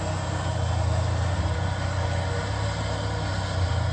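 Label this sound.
car engine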